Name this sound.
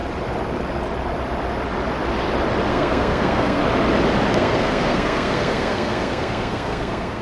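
ocean waves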